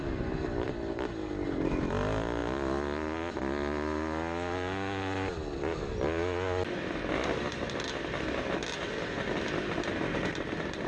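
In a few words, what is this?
motorcycle engine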